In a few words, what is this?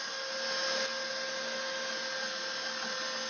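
belt sander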